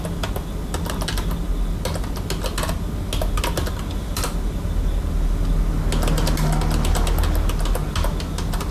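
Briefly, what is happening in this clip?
Computer keyboard being typed on: faint, irregular keystroke clicks as terminal commands are entered.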